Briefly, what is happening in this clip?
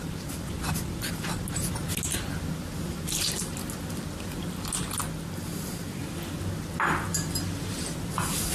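Scattered clinks and knocks of utensils and bowls against a glass mixing bowl as dry ingredients are tipped in and stirred.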